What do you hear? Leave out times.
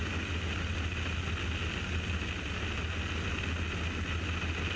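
Helicopter in flight: loud, steady rotor and engine noise with a dense low throb that does not change.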